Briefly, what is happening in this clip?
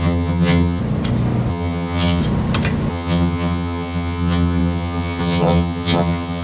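Scattered metal clinks and knocks of a hand tool on the rear shock's spring adjuster as the spring is set stiffer.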